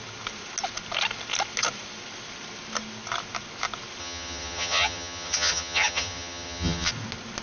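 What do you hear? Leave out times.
Small clicks and scratchy scrapes of fingers and pliers handling wires, plastic connector clips and tools on a wooden workbench.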